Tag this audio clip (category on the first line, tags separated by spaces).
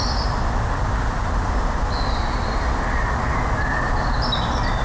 Soundscapes > Nature
alice-holt-forest soundscape natural-soundscape raspberry-pi nature meadow